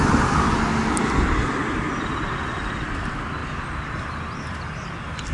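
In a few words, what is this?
traffic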